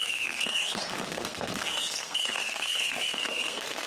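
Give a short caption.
Many fireworks going off at once: a dense, continuous crackle of firecrackers and bangs from exploding rockets.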